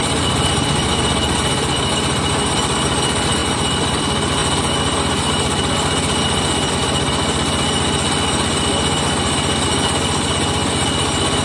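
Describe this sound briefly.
An engine running steadily at a constant speed, with a high steady whine over it.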